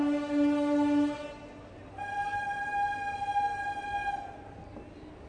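Train horn sounding two long blasts, the first lower-pitched and the second higher-pitched, as the train pulls out of the station.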